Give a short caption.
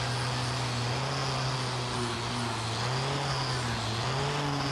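Angle grinder with a wire cup brush running against a rusty steel knife blade, scrubbing off the rust. A steady motor whine over a rough scratching hiss.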